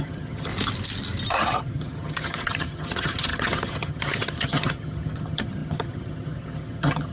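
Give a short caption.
Steady outdoor background hum with a few single clicks.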